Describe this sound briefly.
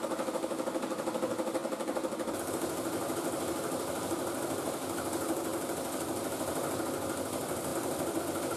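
Belt-driven plastic crushing machine (granulator) running and chopping scrap plastic: a steady motor hum under a dense, continuous clatter of blades and plastic pieces.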